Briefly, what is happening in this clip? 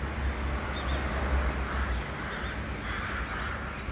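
Steady low rumble of wind and road noise from travelling along the road.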